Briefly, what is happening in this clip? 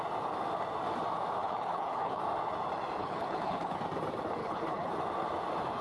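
WAP-4 electric locomotive approaching with a steady whine.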